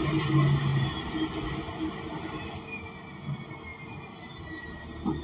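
Cabin sound of a transit bus's Cummins Westport L9N natural-gas engine and Voith D864.6 transmission as the bus slows. High drivetrain whines fall in pitch over a low rumble, and the sound drops off by the middle as the bus coasts.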